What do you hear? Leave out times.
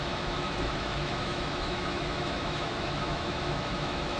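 Steady hum of a fan motor, holding a few fixed tones, with scattered sharp clicks and knocks of utensils or cookware at the stall.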